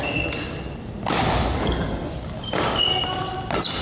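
Badminton doubles rally: racket strings strike the shuttlecock with a sharp crack every second or so, four hits in all. Between the hits, shoes squeak briefly on the wooden gym floor.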